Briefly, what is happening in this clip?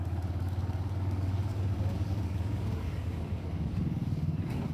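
A vehicle's engine running with wind and road noise, heard from on board while driving along a road.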